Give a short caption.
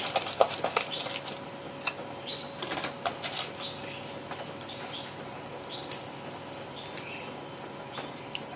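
Baking soda being shaken out and sprinkled onto towels in a plastic tub.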